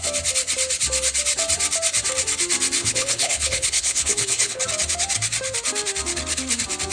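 A frozen lemon half grated, peel and all, on a handheld flat grater: quick, even rasping strokes, about five or six a second.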